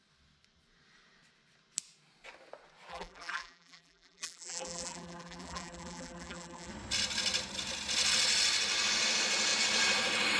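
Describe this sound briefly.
A turning tool cutting into a spinning block of hard wood on a wood lathe: a loud, steady rasping hiss of the cut.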